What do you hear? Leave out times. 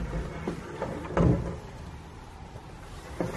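Handling noise from an old wooden door being pushed open.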